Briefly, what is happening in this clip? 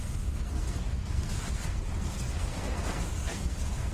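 Freight train cars (covered hoppers and boxcars) rolling past close by: a steady heavy rumble, with wheels clicking and knocking now and then over the rail joints.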